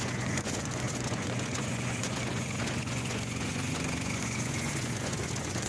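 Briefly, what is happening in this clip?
Motorcycle engine running steadily while riding along, with a steady low drone and wind noise on the microphone.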